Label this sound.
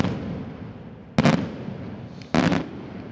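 fireworks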